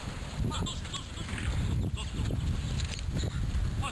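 Sideline sound of an outdoor football match: indistinct shouting voices of players or onlookers over a low, uneven rumble.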